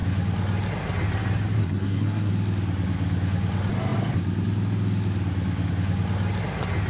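An off-road vehicle's engine runs steadily with a low, even hum, and a couple of sharp clicks are heard, about half a second in and near the end.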